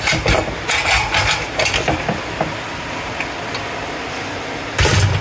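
Aluminum heat sinks and metal scrap clanking and clattering as they are handled onto a scale, with a quick run of clinks in the first couple of seconds and another clatter near the end.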